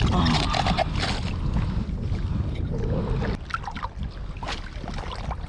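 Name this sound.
wind noise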